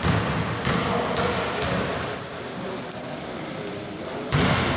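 A basketball bouncing on the wooden floor of a sports hall: several separate thumps roughly a second apart, echoing in the hall.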